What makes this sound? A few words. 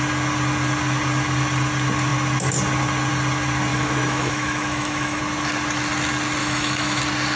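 lathe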